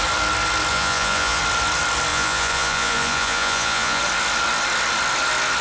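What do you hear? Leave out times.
Hilti 12-volt impact driver hammering continuously as it drives a long screw into timber under load, with a steady high whine over the rattle of the impacts.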